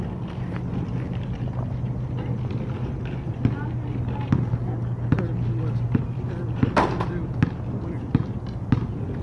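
A basketball being dribbled on an asphalt driveway: sharp bounces at a steady pace of a little more than one a second, starting about three and a half seconds in.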